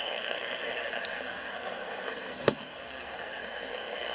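Portable AM radio hissing with static as it picks up interference from a nearby homemade blocking oscillator circuit. A sharp click cuts through the hiss about two and a half seconds in.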